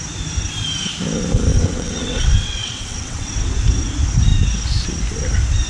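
Insects chirping steadily in a high, evenly pulsing tone, with short chirps above it. Low bumps and rubbing come from the chainsaw file guide being handled and set on the chain, most dense about a second in.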